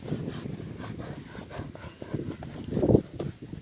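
Horses walking in soft sand close by, hooves thudding dully and unevenly, with one louder, short low sound right at the microphone about three seconds in.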